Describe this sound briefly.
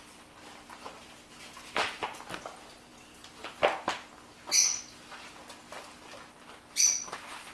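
Puppy bite work with a leather bite rag: scuffling, rag flapping and paws on a hard floor.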